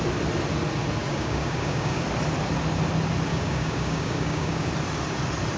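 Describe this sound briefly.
Steady road traffic and vehicle engine noise, with a low engine hum.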